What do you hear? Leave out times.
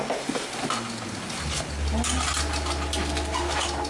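Light knocks, clicks and rustles of books being handled at a bookshelf.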